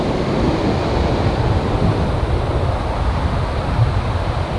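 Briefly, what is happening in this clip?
Strong wind buffeting the microphone in gusts over the steady rush of breaking sea surf.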